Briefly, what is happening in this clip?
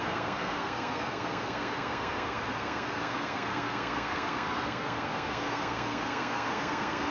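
Boeing 777-200LR's GE90 turbofan engines running at low thrust with a steady rumble.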